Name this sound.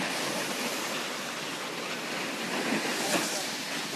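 snowboard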